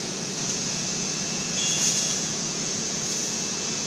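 Steady hiss and hum of industrial machinery in a steel-beam welding line. A brief faint high whine and a slight swell come about two seconds in.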